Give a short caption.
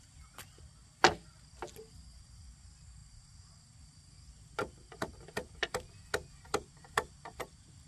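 A series of sharp knocks.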